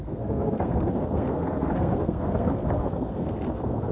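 Wind buffeting the microphone: a loud, steady rumble that builds over the first half second.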